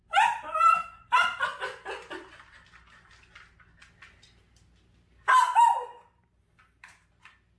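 Dachshund barking, a quick run of high yelping barks in the first two and a half seconds, then two more barks near six seconds.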